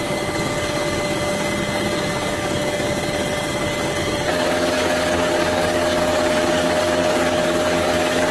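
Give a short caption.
Steady drone of an aircraft's engines heard from inside the cabin.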